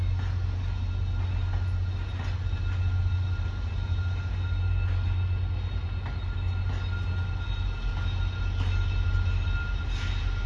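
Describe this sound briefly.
VIA Rail passenger train pulling out of the station, its cars rolling past with a steady low rumble.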